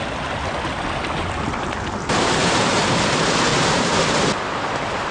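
Steady rushing of running stream water, much louder for about two seconds in the middle, starting and stopping abruptly.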